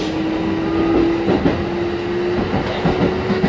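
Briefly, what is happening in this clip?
Kintetsu 1420 series electric train running, its VVVF inverter and traction motor whine rising slowly and steadily in pitch as it picks up speed, over running rumble, with the wheels clicking now and then over rail joints.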